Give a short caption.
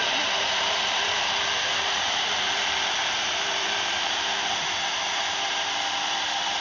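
Rotary CNC router's spindle and bit cutting into a turning wooden baluster, carving its spiral twist: a steady, high-pitched whine with a hiss, unbroken throughout.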